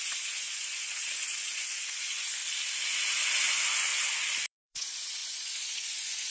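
Floured roach sizzling steadily as they fry in hot oil in a frying pan, being turned over with a fork. The sound cuts out for a moment about four and a half seconds in.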